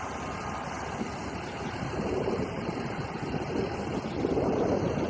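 Wind buffeting the microphone over the steady wash of surf, with gusts swelling louder about halfway through and again near the end.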